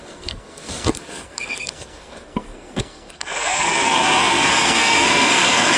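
StrikeMaster Lithium battery-powered ice auger starting up with a rising whine about three seconds in. It runs loud and steady as it drills into the lake ice, then cuts off suddenly near the end.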